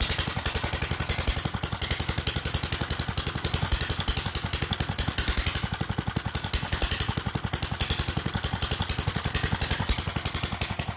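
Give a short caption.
1946 Fairbanks Morse Z Style D 2 HP single-cylinder, magneto-fired, throttle-governed engine running steadily on its own, firing evenly throughout; its camshaft bearing is in need of attention.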